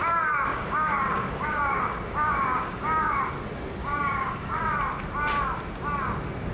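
A crow cawing: a run of about ten harsh caws, roughly two a second, with a short break near the middle.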